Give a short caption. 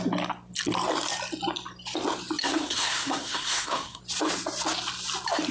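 Close-miked eating sounds: wet slurping of saucy fried noodles and chewing, in irregular, uneven smacks.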